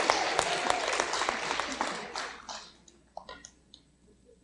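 Audience applauding, dense clapping that dies away about three seconds in, leaving a few last scattered claps.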